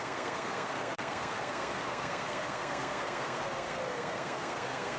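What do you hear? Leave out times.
Heavy rain pouring down in a steady, loud hiss.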